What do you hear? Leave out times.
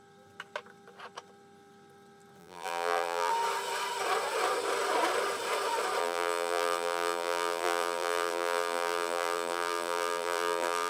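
Small horizontal metal-cutting bandsaw running and cutting through hex steel bar.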